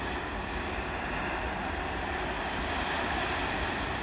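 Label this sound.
wind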